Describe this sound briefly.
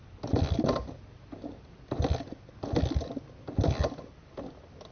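Small dirt bike being kick-started again and again, about six kicks. At each kick the engine turns over in a quick run of chuffs and does not catch; the fuel tap is shut, so no fuel reaches the carburettor. The last kick spins it over for longest.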